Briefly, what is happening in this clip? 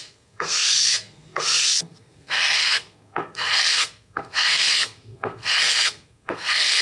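A small wooden marking-gauge part is rubbed by hand, face-down on a sheet of sandpaper laid flat, sanding its face.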